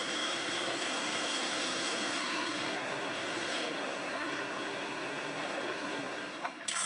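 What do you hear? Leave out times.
Wood lathe turning a segmented wooden vase while a long-handled turning tool cuts into it: a steady rasping cutting noise over the lathe's hum.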